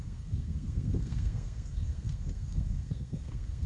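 Wind buffeting the microphone in an uneven, gusting rumble, with a few faint light ticks over it.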